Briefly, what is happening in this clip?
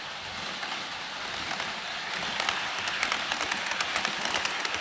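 HO scale model train running on KATO Unitrack.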